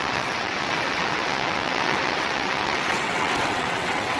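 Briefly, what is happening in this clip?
Steady hiss of heavy rain falling.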